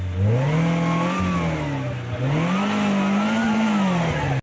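Maruti Gypsy off-roader's engine revved hard under load while climbing a steep mud bank, rising and falling in pitch twice with the bursts of throttle. The sound cuts out for an instant near the end.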